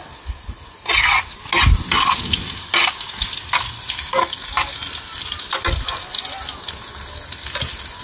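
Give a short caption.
A utensil clinking and scraping against a frying pan on a small gas burner as food is stirred, over a faint frying sizzle.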